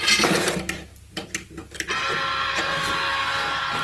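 Mechanism of a day-and-night roller blind: a short mechanical rattle and a few clicks. About halfway through, a steady drone of several held tones begins and keeps going.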